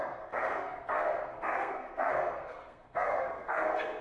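German Shepherd barking at a protection helper, about seven loud barks roughly half a second apart, with a short pause before the last two. Each bark echoes briefly.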